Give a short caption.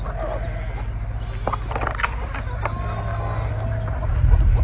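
A flock of free-range chickens clucking.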